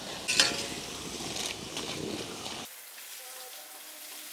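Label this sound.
hose spray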